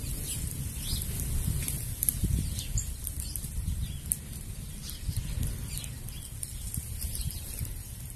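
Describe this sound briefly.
A feeding flock of small birds, mostly red-cowled cardinals with saffron finches and ground doves, giving many short scattered chirps.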